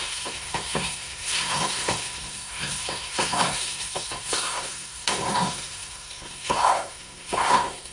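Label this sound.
stirring food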